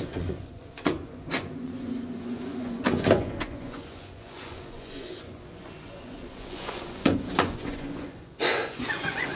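Knocks and clicks from a hydraulic elevator's doors and buttons being pressed, with a short low hum about one and a half seconds in and a sudden louder door noise near the end.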